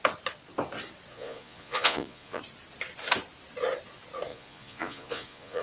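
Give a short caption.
A plastic cable reel's drum being turned by hand, giving a faint series of irregular clicks and rattles.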